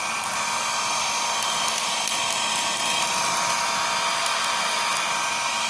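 Small electric fan running steadily and blowing air onto burning charcoal in a metal grill box, a motor whine over a rush of air, driving sparks up to bring the coals to glowing embers quickly.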